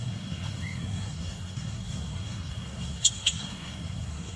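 Baby macaque giving two short, high-pitched squeaks in quick succession about three seconds in, over a steady low background hum.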